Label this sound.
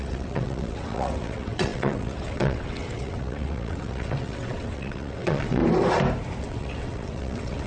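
stirring pan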